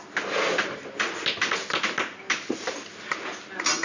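Indistinct low talk in a small room, with scattered short clicks and knocks of things being handled.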